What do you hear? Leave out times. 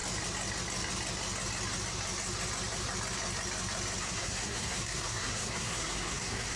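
Chevrolet V8 engine in a Toyota FJ40 Land Cruiser running at idle.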